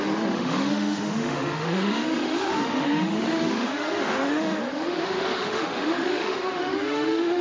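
Several autocross buggies racing together, their engines revving hard. The pitch keeps climbing and then dropping back with each gear change, several engines overlapping.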